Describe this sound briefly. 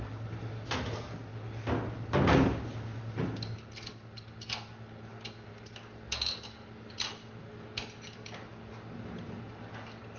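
Laundry being handled at a top-loading washing machine.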